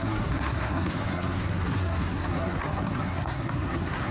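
Kia Pride hatchback's engine running at low revs as the car creeps over a rough stony road, with scattered crunches and clicks from the tyres rolling over loose rocks.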